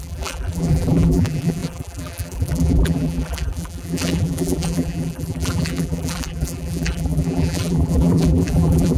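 Footsteps through moorland heather and tussock grass, with wind buffeting the microphone in low rumbling gusts that swell and fade every second or two, and scattered sharp clicks.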